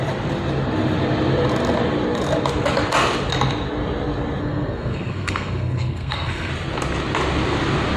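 Screwdriver tightening a screw and nut in a stand fan's plastic pole housing: scattered clicks and scrapes of metal on plastic, the loudest cluster about two and a half seconds in.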